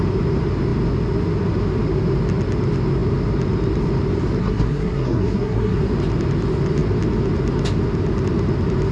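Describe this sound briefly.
Steady cabin drone inside an Airbus A220 in flight: its Pratt & Whitney PW1500G geared turbofans and the airflow over the fuselage make a loud, even, low rumble, with a faint steady whine above it.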